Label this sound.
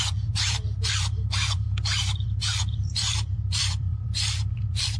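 rabbit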